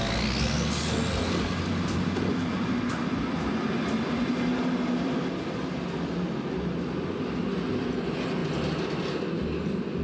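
Passenger train pulling out of a station: a steady rumble and hiss, with a high tone rising steeply about half a second in and the noise easing slightly about halfway through.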